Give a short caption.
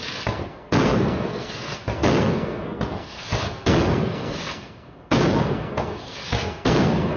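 108-shot firework battery firing its tubes in quick succession.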